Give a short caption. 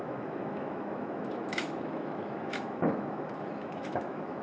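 Aerial firework shells bursting in the distance.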